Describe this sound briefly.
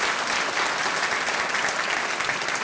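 Audience applauding.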